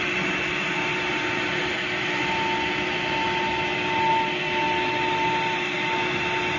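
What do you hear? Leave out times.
Nesting CNC router's spindle cutting through particleboard, a steady whine over the rushing noise of the cut.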